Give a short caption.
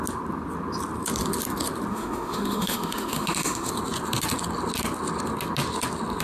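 Paper label being peeled off the textured hard cover of a spiral-bound Canson mixed media pad.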